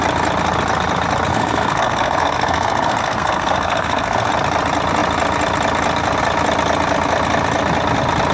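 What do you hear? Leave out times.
Mercedes-Benz Actros truck diesel engine idling steadily after a fresh engine-oil and filter change, run to check the service.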